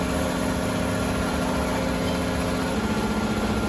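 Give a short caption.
Compressed-air spray gun hissing steadily as it sprays paint onto a car fender.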